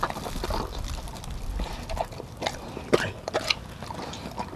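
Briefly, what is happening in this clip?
A dog eating ground raw meat from a stainless steel bowl, with wet chewing and lapping and sharp clicks throughout.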